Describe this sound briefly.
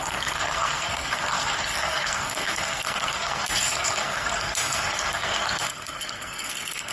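Tamarind water poured through a small metal strainer into a pan of simmering tomato chutney, a steady hiss of liquid and bubbling.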